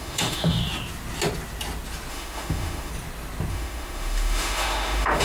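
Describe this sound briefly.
Scattered knocks and clicks of hand tools and metal parts at the engine mount in a car's engine bay.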